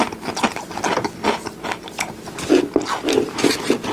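Close-up chewing of a Pringles potato crisp: a run of irregular crisp crunches as it is bitten and chewed, with one sharp click about three seconds in.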